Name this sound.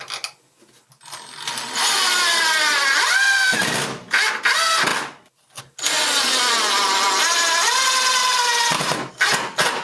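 cordless drill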